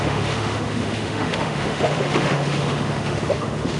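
Water rushing and splashing along the hull of a sailboat under way, with wind noise and a low steady hum underneath.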